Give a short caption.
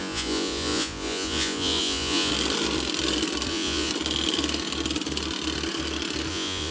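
Two Beyblade Burst spinning tops whirring steadily as they circle on a plastic stadium floor.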